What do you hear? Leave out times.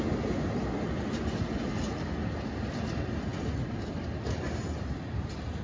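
Long freight train of open wagons rolling past.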